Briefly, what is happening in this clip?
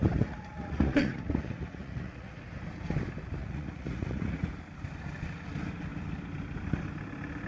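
Toyota Hilux pickup engine running as the truck drives over rough ground.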